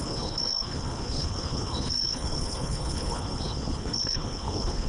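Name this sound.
scrubbing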